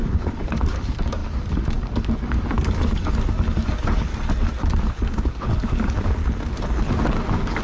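Mountain bike riding down a dirt forest trail: tyres crunching over dirt and gravel, with frequent short clattering knocks from the bike over bumps and roots.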